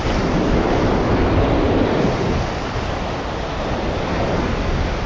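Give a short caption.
Sea surf washing on the shore with wind buffeting the microphone: a steady, loud rushing noise.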